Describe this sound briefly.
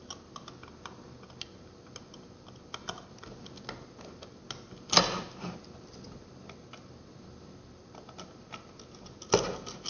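Small screws being unscrewed from the underside of a scale model car's plastic display base.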